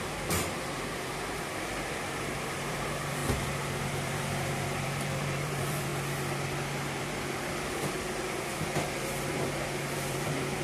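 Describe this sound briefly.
A steady machine hum runs throughout.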